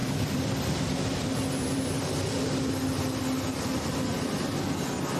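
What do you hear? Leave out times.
Mid-train CSX diesel locomotives passing close by in a coal train: a steady engine hum over the continuous rumble of wheels on the rails.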